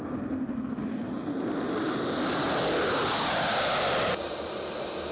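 Fighter jet's engine noise growing louder and brighter, its pitch rising and then sliding down as the jet passes. About four seconds in it drops abruptly to a quieter, duller jet rumble.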